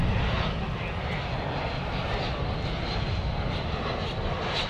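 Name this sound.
jet engine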